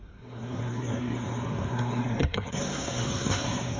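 A steady low mechanical hum that starts about half a second in, with two sharp knocks about two and a half and three and a half seconds in.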